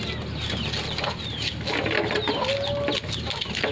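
Chickens clucking and chirping, with many short calls and one longer held call near the middle, over the scattered clicks of puppies eating from a shallow pan.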